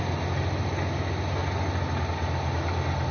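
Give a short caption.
Heavy diesel engines of a Hitachi hydraulic excavator and a loaded Hino Dutro dump truck running steadily, swelling and easing in places while the excavator works to free the truck bogged in soft soil. A few short knocks.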